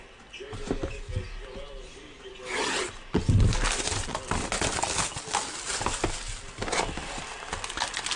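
A cardboard trading-card box being torn open, then foil card packs crinkling and rustling as they are pulled out and handled. It starts about two and a half seconds in with a low thump, followed by a busy run of crackles and clicks.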